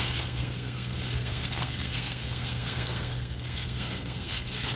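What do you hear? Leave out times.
Thin plastic bag crinkling and rustling as hands open it and dig out boiled millet-and-pea groundbait.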